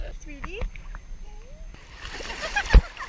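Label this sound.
ocean waves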